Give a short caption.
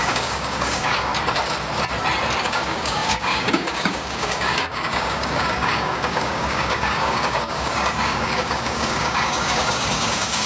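Steam crane with a clamshell bucket working: its steam engine runs with a steady clatter of knocks from its gearing and cables as it swings and lowers the bucket.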